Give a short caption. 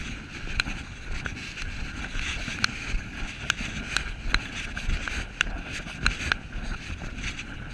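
Steady rustling and scuffing with frequent small knocks: footsteps and clothing brushing against a body-worn camera while walking a trail.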